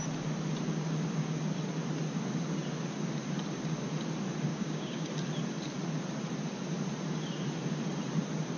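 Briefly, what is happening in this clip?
Steady outdoor background noise, an even hiss with a constant low hum under it, and a few faint short high chirps here and there.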